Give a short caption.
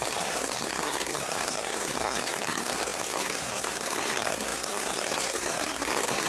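Steady rain falling, an even hiss with no break or change.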